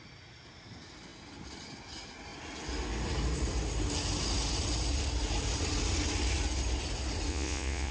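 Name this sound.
tram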